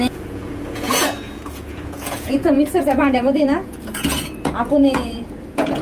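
Stainless-steel kitchen vessels and lids clinking and knocking together as they are handled, several sharp metallic knocks with a short ring after each.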